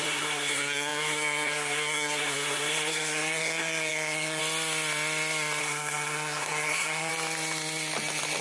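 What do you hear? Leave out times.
Stihl chainsaw running at part throttle.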